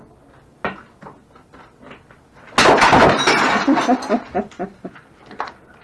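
A golf club swing smashes an object, with one loud crash about two and a half seconds in. The pieces go on clinking and scattering for a couple of seconds. A light tap comes earlier, about half a second in.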